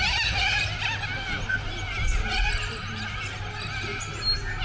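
Metal playground swing squeaking over and over as it swings back and forth, with a low rumble of wind on the moving microphone and a bump right at the start.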